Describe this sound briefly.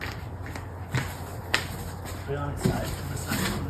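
Cardboard box being handled and lowered over a towel, with several knocks and scuffs.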